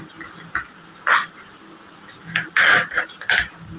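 Selfie-stick phone stand being handled and its telescoping pole pulled out: a handful of short plastic clicks and rubs at uneven intervals, the loudest cluster about three seconds in.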